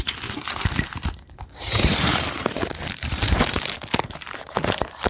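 Parcel packaging being torn open and crumpled by hand, a dense crackling and rustling that is loudest for about a second around one and a half seconds in.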